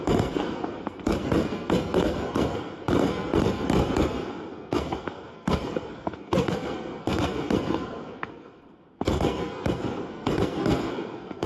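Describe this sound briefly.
Fireworks going off in quick succession.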